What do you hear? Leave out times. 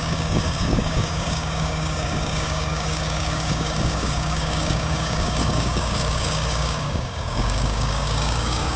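Caterpillar D4H crawler dozer's diesel engine running steadily under load while it pushes dirt, along with the noise of its tracks.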